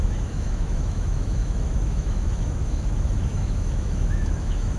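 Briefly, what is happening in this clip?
Steady high-pitched insect chorus of outdoor insects, over a low steady rumble on the microphone.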